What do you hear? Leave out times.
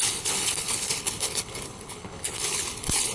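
Dry, thorny brush and twigs rustling and crackling as they are pulled apart and broken by hand, with a few sharp cracks.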